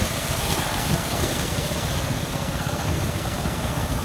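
Small motorcycle engine running steadily at low speed as the bike rolls through shallow floodwater on the road, with the hiss and splash of the tyres cutting through the water.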